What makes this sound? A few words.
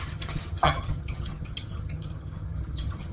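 cough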